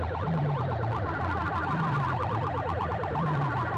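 Competition DJ sound-box speaker rig blasting a siren-like warbling effect, very loud. Under the rapid alarm-like warble, a deep falling bass tone repeats about every second and a half.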